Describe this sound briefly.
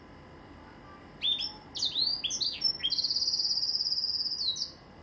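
Green canary singing in long phrases of rapid rolling trills and long, buzzy, high held notes.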